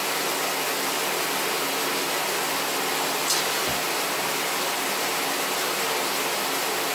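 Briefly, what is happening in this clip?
Frying pan of onions and peppers sizzling softly in evaporating stock: a steady low hiss.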